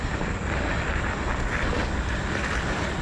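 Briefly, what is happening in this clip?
Wind rushing over an action camera's microphone and mountain-bike tyres rolling over a gravel trail at about 20 km/h, a steady rumbling noise.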